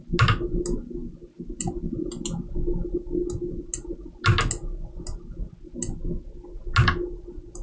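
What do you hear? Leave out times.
Scattered clicks from a computer mouse and keyboard, irregularly spaced with about six louder ones, over a faint steady hum.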